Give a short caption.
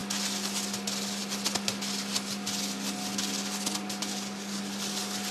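Clear plastic bag crinkling and rustling as gloved hands rub and toss shrimp inside it to coat them in frying flour.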